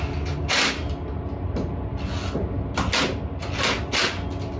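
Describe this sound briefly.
Cordless impact driver tightening the stator bolts on a 150cc GY6 engine in about five short hammering bursts, the last three close together.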